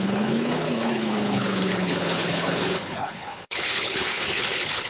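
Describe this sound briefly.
Mud-bog trucks' engines revving hard as they drive through a mud pit.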